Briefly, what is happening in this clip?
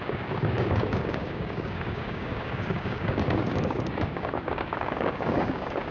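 Fireworks display.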